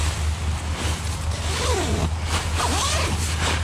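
Sleeping bag rustling and rasping as a person pulls it up around himself and wriggles down into it, with a few squeaky rubbing sounds in the middle.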